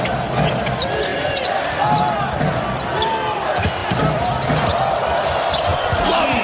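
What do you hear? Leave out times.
A basketball being dribbled on a hardwood court, with sneakers squeaking and a steady arena crowd murmur behind.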